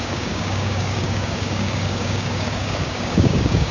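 Small rock waterfall spilling into a swimming pool: a steady rushing splash of falling water.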